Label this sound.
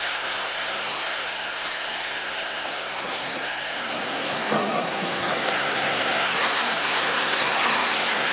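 rain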